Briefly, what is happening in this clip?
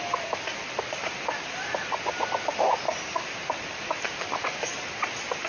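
Chicken clucking faintly: many short, irregular clucks.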